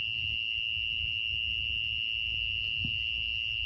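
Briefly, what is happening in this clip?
Night insects trilling in one steady, unbroken high-pitched drone, over a low rumble on the microphone.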